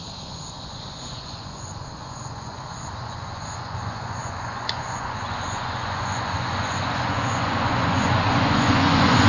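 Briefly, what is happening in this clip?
Insects trill steadily in a high, rapidly pulsing chorus.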